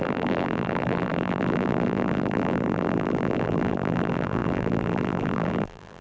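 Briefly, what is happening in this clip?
Avro 707 delta-wing jet, with its single Rolls-Royce Derwent turbojet, flying past.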